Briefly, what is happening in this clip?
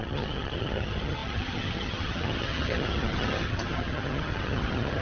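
Outdoor city street sound.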